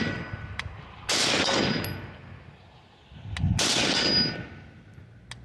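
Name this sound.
rifle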